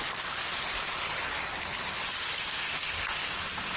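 Chicken pieces sizzling steadily in hot oil in a nonstick wok as they are stirred with a plastic spatula, with a few light clicks of the spatula against the pan.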